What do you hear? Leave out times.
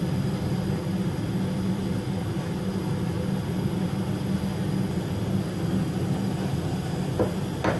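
Steady low background hum.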